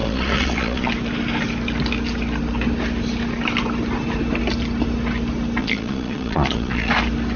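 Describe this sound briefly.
Soft, scattered chewing and wet mouth sounds of people eating fried chicken and pizza.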